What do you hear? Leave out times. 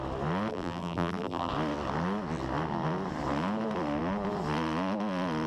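Motocross dirt bike engine heard close up from the rider's helmet, revving up and down again and again as the throttle is opened and closed around the track.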